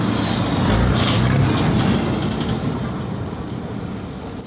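A heavy truck with a trailer passing close by a moving car, its engine and tyre rush swelling to a peak about a second in and then fading away.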